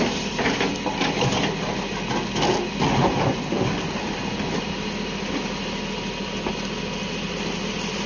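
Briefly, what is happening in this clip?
JCB backhoe loader's diesel engine running steadily as the machine manoeuvres.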